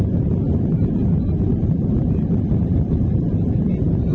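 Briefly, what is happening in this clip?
Airbus A319 heard from the cabin during the takeoff roll: the engines at takeoff thrust make a loud, steady, low rumble.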